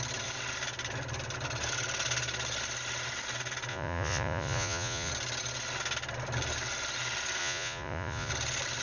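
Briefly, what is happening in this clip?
Electric woodworking power tool running.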